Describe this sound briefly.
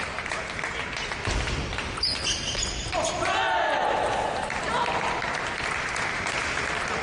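Table tennis balls clicking off rackets and the table in quick, irregular ticks during rallies.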